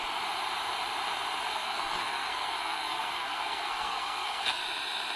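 Steady hiss of static-like noise, its tone shifting slightly near the end.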